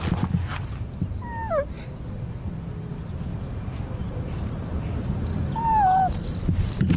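Tuxedo kitten giving two short, high mews that fall in pitch, one about a second in and a louder one near the end. A small bell on a feather wand toy jingles briefly near the end, amid rustling on dry grass.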